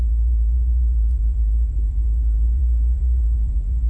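Foxbody Mustang's engine idling at about 850 rpm: a steady, loud low rumble.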